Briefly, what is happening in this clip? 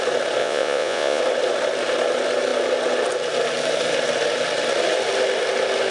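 High-powered countertop blender running, blending a runny batter.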